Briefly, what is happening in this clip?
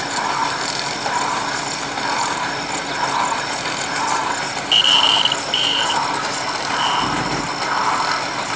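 A borewell drilling rig's engine running steadily, with a few sharp metallic clinks from drill pipe being handled.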